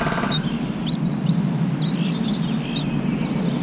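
Birds chirping, short high calls scattered throughout, over a steady low background hum; a rapid pulsing buzz ends about half a second in.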